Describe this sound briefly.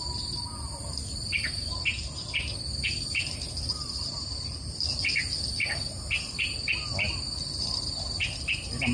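Insects keep up a steady, high-pitched drone in riverside vegetation.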